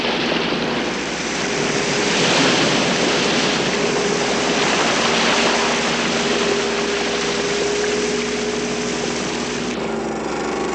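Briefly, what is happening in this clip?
Sea water washing in waves.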